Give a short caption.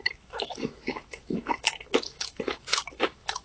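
Close-miked chewing and sucking of raw webfoot octopus tentacles: dense, irregular sharp clicks and smacks from the mouth, with a couple of short lulls.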